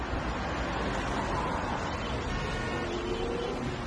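Steady outdoor background noise, a distant urban traffic hum, with a faint rising tone about three seconds in.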